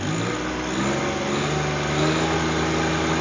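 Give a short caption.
John Deere 1025R's three-cylinder diesel engine running steadily at just above idle.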